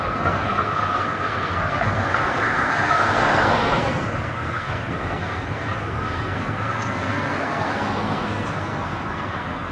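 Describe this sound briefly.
Tram running by on rails with a steady high whine.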